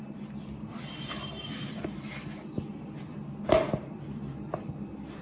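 Hands kneading soft bread dough in a plastic mixing bowl: faint squishing and rustling with a few light taps, and one sharp knock about three and a half seconds in.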